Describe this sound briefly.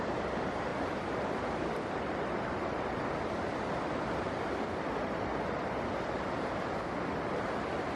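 Kickapoo River floodwater rushing steadily across and over the edge of a submerged highway, the river at flood stage overtopping the road.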